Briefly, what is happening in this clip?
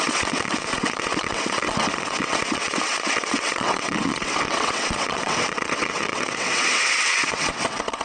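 Professional firework cakes and fountains firing at close range: a dense, continuous barrage of launch bangs and crackle.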